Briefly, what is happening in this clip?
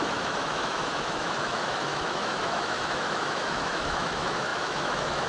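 Mountain creek rushing over boulders and through rapids: a steady, unbroken noise of whitewater.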